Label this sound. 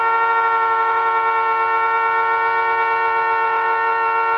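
car horn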